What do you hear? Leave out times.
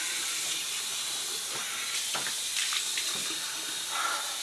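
Bathroom sink tap running into the basin while a man splashes water onto his face.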